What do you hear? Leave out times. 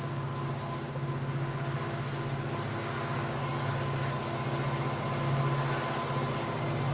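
Two CC 205 diesel-electric locomotives hauling a long coal train, their engines running with a steady low drone, with thin steady high-pitched tones over it. It grows louder as the train approaches and passes close by.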